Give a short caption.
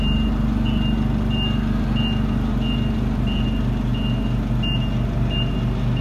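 Propane-fuelled Nissan forklift running steadily under a boy's driving, its engine a constant low hum.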